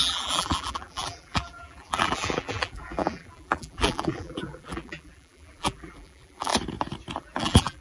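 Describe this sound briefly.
Soft macaroon clay being squeezed, pulled apart and pressed by hand, giving irregular bursts of crackling and crunchy tearing.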